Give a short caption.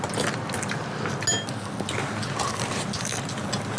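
Tableware clinking at a meal table: utensils against bowls and dishes in small scattered clicks.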